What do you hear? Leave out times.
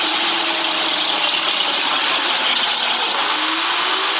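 Inside a Volvo single-deck bus with a Wright body on the move.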